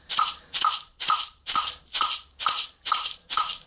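A maraca shaken in steady quarter notes at about 132 beats per minute: a sharp, short rattle of the pellets on each stroke, a little over two strokes a second.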